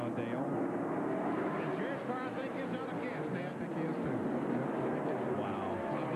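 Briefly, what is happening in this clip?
NASCAR Winston Cup stock cars' V8 engines running at full racing speed.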